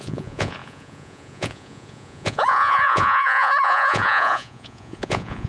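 Repeated blows of a baseball bat striking a person, about one a second. A person screams for about two seconds midway through.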